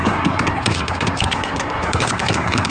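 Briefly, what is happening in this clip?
A flock of racing pigeons moving about close by on hard ground: many light, irregular clicks and taps from their feet and beaks, over a steady background hiss.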